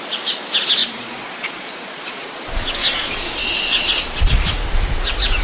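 Songbirds chirping and trilling. About two and a half seconds in, a low rumble of wind buffeting the microphone sets in and grows louder.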